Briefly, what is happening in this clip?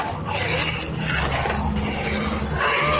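Metal spatula scraping and stirring through coconut milk in an aluminium pan, in repeated strokes.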